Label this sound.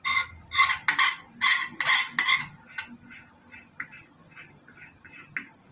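flush valve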